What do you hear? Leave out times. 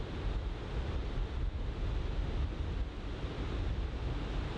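Choppy onshore surf breaking on the beach in a steady rush, with wind buffeting the microphone.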